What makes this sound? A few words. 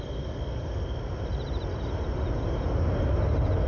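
jet airliner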